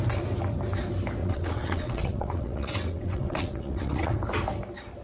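A person chewing food close to the microphone, quiet wet mouth clicks and smacks coming in a quick, uneven series.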